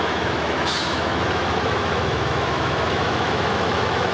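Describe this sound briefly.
Truck-mounted Bruks 1006 ST wood chipper and its separate 720 hp engine running steadily, chipping logging residue.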